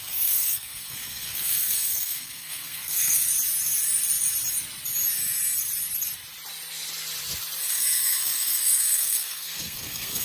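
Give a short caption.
Angle grinder with a thin cut-off disc cutting notches into a rusty rectangular steel tube: a series of short harsh cuts with the motor running between them.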